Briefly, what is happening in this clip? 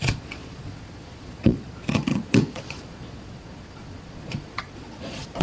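Fabric scissors snipping through the flannel seam allowance, trimming it down: short crisp cuts at irregular intervals.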